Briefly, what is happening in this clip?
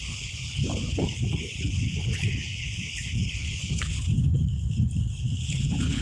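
Shallow sea water sloshing and splashing around a person standing waist-deep, as hands work a fishing net under the surface, over a constant low rumble.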